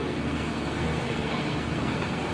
At a stone quarry. The sound of walking closer through steep grass and then the sound of a excavator moving stones in the valley like pot hole.
international sound scapes - topographic field recordings and social ambiences